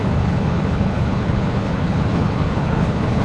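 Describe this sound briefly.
Narrowboat engine running steadily at low speed, a deep even hum.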